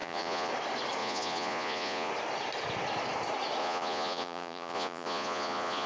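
Steady outdoor city background noise, an even rumble and hiss, with faint high chirps and a single small tick about two and a half seconds in.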